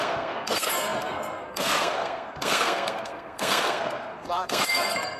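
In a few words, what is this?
gunshot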